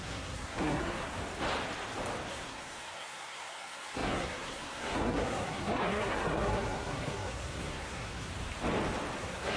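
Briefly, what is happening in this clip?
Thunderstorm.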